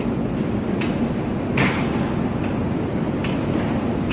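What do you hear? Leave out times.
An insect chirping in a high, fast, even pulse over a steady background hiss, with a few brief rustles.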